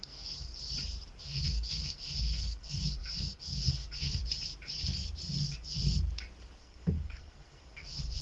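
Watercolour paintbrush swishing back and forth across drawing-block paper in soft, quick strokes, about two a second. The strokes pause near the end, and a single knock comes about seven seconds in.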